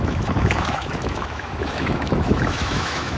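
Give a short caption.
Kayak paddle blades dipping and splashing in floodwater, stroke after stroke.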